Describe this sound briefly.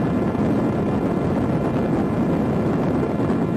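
Parrot Disco fixed-wing drone's electric motor and pusher propeller running steadily under climbing power, a steady whine over loud rushing air noise.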